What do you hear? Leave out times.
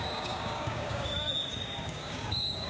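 Busy indoor volleyball hall: many voices talking over each other, volleyballs being hit and bouncing, and athletic shoes squeaking on the hardwood courts.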